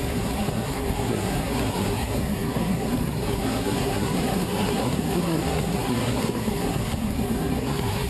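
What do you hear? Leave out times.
Steady rush of airflow over a glider in flight, heard from inside the cockpit, with no engine.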